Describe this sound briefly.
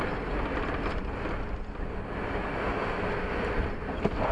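Car interior heard through a dashcam while driving: steady road and wind noise.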